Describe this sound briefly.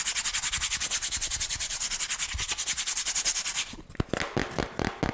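Close-miked corrugated cardboard worked with fingernails.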